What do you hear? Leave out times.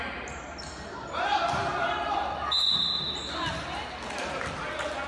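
Youth basketball game in an echoing gym: a basketball bouncing on the hardwood floor amid shouting players and spectators.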